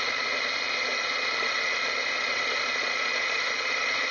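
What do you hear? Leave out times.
ProtoTrak CNC lathe spindle running, with the Jacobs rubber-flex collet chuck's locking collar rattling as the tool turns a brass part.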